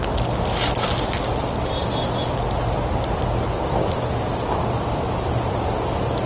Three Pines Rd., Bear Lake, MI, USA - Early Spring Survey
Emma surveys a yard now free of snow but still covered in last fall's leaves. After noticing a fluttering, battered piece of shrink-wrap a few doors down, she sounds the alarm (the entire road is an extension of her yard, especially during the quiet winter). Also chickadees and a plane overhead. Stereo mic (Audio-Technica, AT-822), recorded via Sony MD (MZ-NF810, pre-amp) and Tascam DR-60DmkII.